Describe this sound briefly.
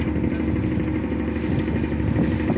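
Diesel engine of a passenger motor ship running steadily, a low drone under a noisy rush.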